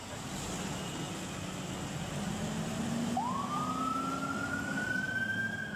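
Fire engine pulling out with its engine running. About three seconds in, its siren starts up and winds upward in pitch, climbing fast and then more slowly to a high wail near the end.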